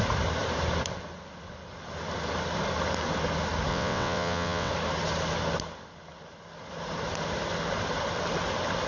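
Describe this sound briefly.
Muddy floodwater rushing down a river in spate after heavy rain: a steady, even rush of water, with a low hum underneath at times. The sound drops away briefly a few times.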